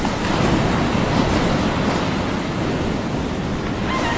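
Steady rushing noise, like surf, opening a pop track before the beat and vocals come in; faint held tones enter near the end.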